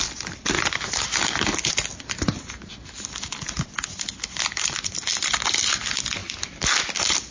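Foil wrapper of a Donruss Optic basketball card pack being crinkled and torn open by hand, in irregular bursts of crackling that get busier in the second half, with one sharp snap about six and a half seconds in.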